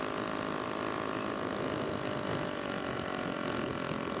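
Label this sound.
moped engine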